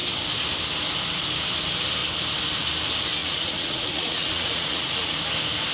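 MSRTC bus's diesel engine running steadily with the bus under way, heard from inside the driver's cabin, with a constant hiss of road and wind noise over the engine hum.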